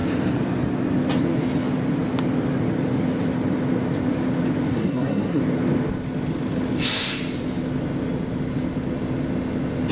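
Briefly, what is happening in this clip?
Cabin noise of an SL X10p electric railcar slowing to a stop at a station.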